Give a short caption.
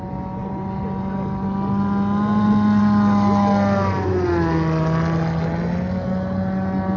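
Arrowcopter AC20 electric model autogyro, its Hacker Q80 brushless motor and propeller whining, flying a low pass.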